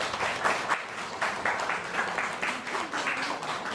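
Audience applauding: many overlapping hand claps in a steady patter.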